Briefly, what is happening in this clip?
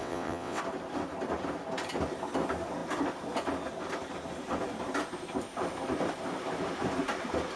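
Samsung Eco Bubble front-loading washing machine on a wash cycle, its drum tumbling a soaked teddy bear and laundry. The load makes irregular knocks and thuds as it falls.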